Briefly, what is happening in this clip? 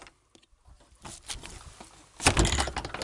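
Metal barrel bolt on a wooden chicken-coop door clicking as it is slid open.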